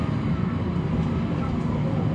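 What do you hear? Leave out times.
Cummins ISL9 diesel engine of a NABI 40-SFW transit bus running under way, heard on board from the back of the bus: a steady low engine note that swells and eases a few times as the bus pulls, with a faint high whine rising now and then.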